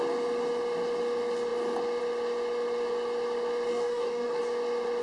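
Steady electrical hum: one unbroken mid-pitched tone over faint room noise.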